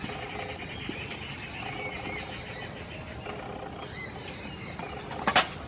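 Wooden rolling pin rolling out folded dough on a floured wooden board, a steady rolling and rubbing sound, with one sharp knock near the end.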